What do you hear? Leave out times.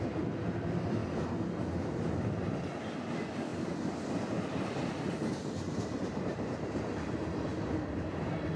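CN freight train passing close.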